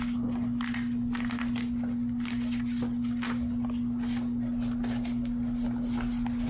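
A sheet of paper being folded and creased by hand into a paper airplane: scattered soft crinkles and rustles, over a steady low hum.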